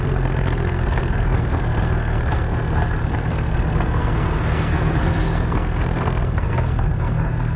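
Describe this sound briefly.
Farm tractor engine running steadily at road speed, heard from the tractor itself.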